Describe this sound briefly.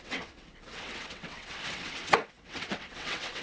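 A large cardboard fridge box being worked up and lifted off the fridge: cardboard scraping and rustling, with scattered knocks and bumps throughout.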